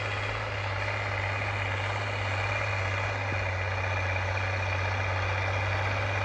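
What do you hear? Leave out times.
IMT 5136 Turbo tractor's diesel engine working under load as it pulls a disc harrow, growing steadily louder as it comes closer.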